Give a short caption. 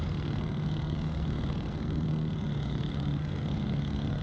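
Senior Telemaster RC airplane's hand-started engine running steadily in flight with a constant pitched drone.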